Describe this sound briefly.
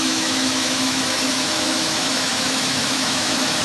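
Roll Woody parquet floor sander running steadily with its dust extraction, its grit-60 ceramic sanding discs grinding UV lacquer off the parquet: a constant motor hum under a loud, even hiss.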